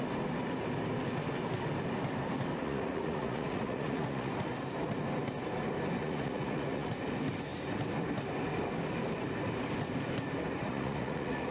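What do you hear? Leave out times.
A train moving through the station, its wheels giving short high squeals on the track over a steady running rumble, with scattered clicks from the wheels over the rails.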